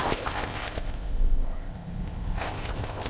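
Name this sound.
trolling motor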